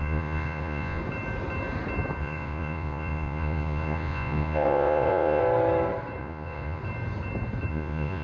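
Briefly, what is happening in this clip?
A BNSF locomotive's forward-facing Nathan K5HL five-chime air horn sounding the grade-crossing signal, long, long, short, long, as the train approaches.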